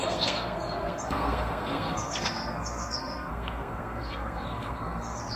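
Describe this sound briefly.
Many small songbirds chirping and calling, short high notes coming thick and fast over a steady low background hum.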